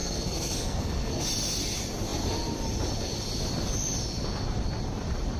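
Passenger train with LHB coaches running through rock tunnels on a curving mountain line, heard from an open coach door: a steady rumble of wheels on rail, with high wheel squeal on the curve swelling up three times.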